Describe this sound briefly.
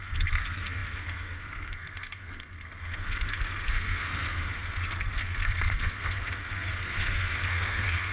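Hardtail mountain bike ridden fast down a dirt woodland trail, heard from a helmet-mounted camera: a steady rumble and hiss of tyres and passing air, with sharp knocks and rattles as the bike hits bumps.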